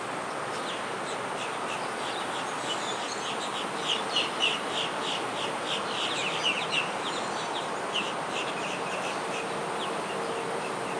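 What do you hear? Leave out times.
Outdoor ambience: a steady wash of background noise with birds chirping in quick runs of short high notes, several times over.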